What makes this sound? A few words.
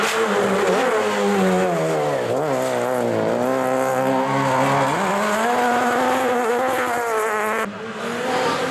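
rally car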